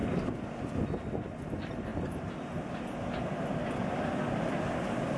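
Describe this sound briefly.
Heavy diesel truck engine, the Cummins in a 2009 Peterbilt 367 crane truck, running under load.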